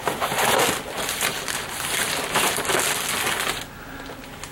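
Clear plastic packaging bag crinkling as bagged plastic model-kit parts are handled, with several louder rustles, dying away about three and a half seconds in.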